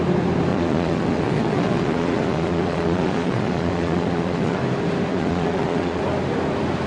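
A yacht under way: a steady engine hum with one held tone, over the rush of its churning wake.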